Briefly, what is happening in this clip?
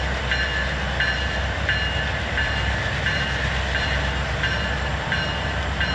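Union Pacific diesel locomotives running and moving slowly past.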